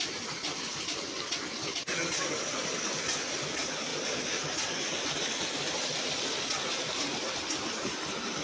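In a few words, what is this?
water pump engine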